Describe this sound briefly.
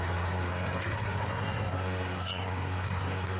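Tractor diesel engine running steadily.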